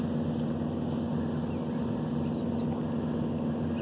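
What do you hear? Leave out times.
An engine running steadily at constant speed: an even, low drone that does not change.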